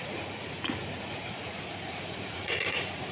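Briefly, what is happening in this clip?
Scattered clinks and knocks of kitchenware, about ten short sharp taps with pauses between them, as steamed chicken pieces are taken from a stainless steel bowl and put into a blender jar. The blender is not running.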